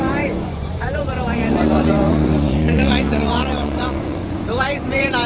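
Tractor-driven wheat thresher running while threshing wheat, a loud steady drone, with voices talking over it.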